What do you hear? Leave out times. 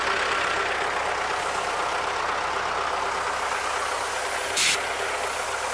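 ZIL-5301 Bychok truck's diesel engine idling steadily, keeping its air tanks charged, under the hiss of compressed air from a blow gun blowing out a clogged radiator core.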